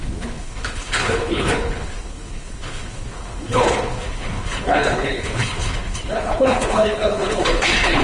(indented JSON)
{
  "title": "budapest, trafo, theatre hall",
  "date": "2011-03-11 14:45:00",
  "description": "inside the theatre hall of the cultural venue rafo- technical setup of a play - hungarian technicians talking\ninternational city scapes - social ambiences, art spaces and topographic field recordings",
  "latitude": "47.48",
  "longitude": "19.07",
  "altitude": "108",
  "timezone": "Europe/Budapest"
}